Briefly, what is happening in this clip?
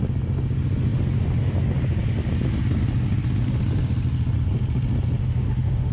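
Motorcycle engine running steadily at road speed, heard from the rider's own bike, under a constant rush of road and air noise.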